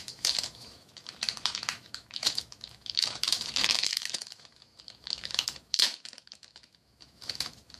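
A trading-card booster pack wrapper is handled, torn open and crinkled by hand, in several irregular bursts of crinkling.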